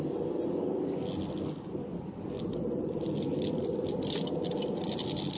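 A car's engine and road noise, heard from inside the cabin, rising as the car pulls away and then running steadily. From about halfway through, rapid rattling clicks come from inside the car.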